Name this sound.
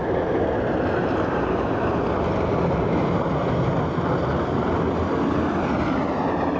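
snow plow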